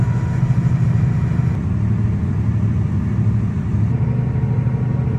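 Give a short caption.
John Deere 8345R tractor's diesel engine running steadily, heard from inside the cab as a low drone, while the grain cart's auger unloads corn into a semi trailer.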